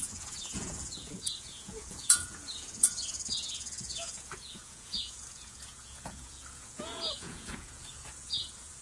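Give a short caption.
Borzoi puppies eating from stainless-steel bowls: lapping and chewing with sharp clinks now and then, a few short high squeaks from the puppies, and small birds chirping over and over in the background.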